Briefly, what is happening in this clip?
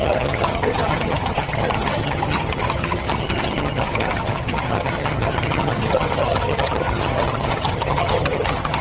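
Hooves of a group of Camargue horses clip-clopping at a walk on a paved street, with people talking close by.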